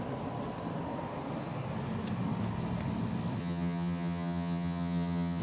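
Room air conditioner running, a steady fan and motor hum with a thin steady whine, growing a little louder about one and a half seconds in.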